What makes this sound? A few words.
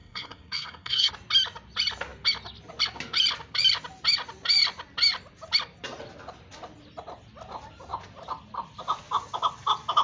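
chukar partridge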